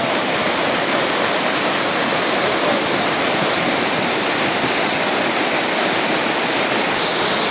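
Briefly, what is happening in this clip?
Steady rushing of a mountain waterfall and stream cascading over rocks and boulders.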